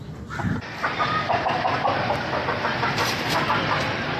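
Chickens clucking: a run of short, quick clucks starting about a second in, over a steady noisy background.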